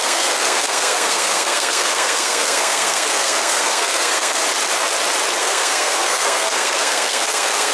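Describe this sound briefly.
Mild rain falling steadily on a roof and the ground: an even hiss of many small drops, without a break or a change in strength.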